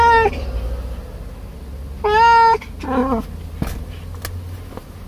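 Domestic cat meowing three times: a short meow at the start, a longer, level meow about two seconds in, and a shorter one falling in pitch right after it.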